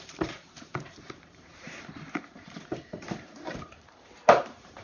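Cardboard board-game box being handled and its lid pulled off: a run of light knocks and scrapes, with one louder thump about four and a half seconds in as the box is set down.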